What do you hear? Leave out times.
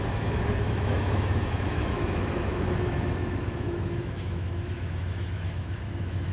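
Empty coal train's hopper cars rolling past on the rails: a steady loud rumble of wheels and cars.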